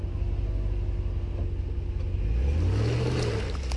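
An off-road vehicle's engine runs at a steady drone, then revs up and eases back down about two-thirds of the way in, and starts rising again near the end, with a few sharp ticks and knocks over it.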